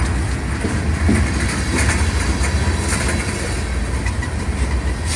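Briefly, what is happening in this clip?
Freight cars rolling past on the rails, with a steady rumble and scattered clicks and clacks of the wheels over the rail joints.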